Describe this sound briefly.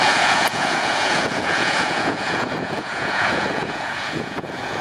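Jet engines of an Airbus A320-214 during its landing roll on the runway.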